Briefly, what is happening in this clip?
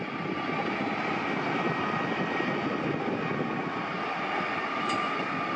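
Northern Class 150 'Sprinter' diesel multiple unit passing close by: its underfloor diesel engines running under a steady whine, with the wheels rumbling on the track.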